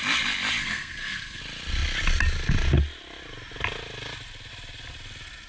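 Dirt bike engine idling, then a burst of heavy rumbling knocks and sharp clicks as a gloved hand and goggles handle the camera right at the microphone, the loudest sound here. After it, quieter, with one more click.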